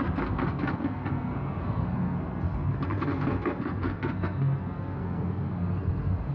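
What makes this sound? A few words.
fireworks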